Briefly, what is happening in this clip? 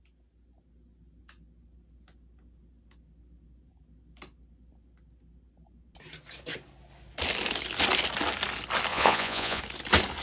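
Plastic grocery packaging crinkling and rustling as it is handled and opened, with scattered clicks.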